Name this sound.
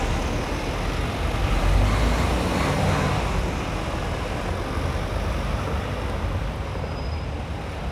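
bus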